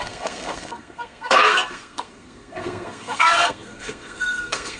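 Chickens clucking, with two louder, short calls, one about one and a half seconds in and one about three and a half seconds in.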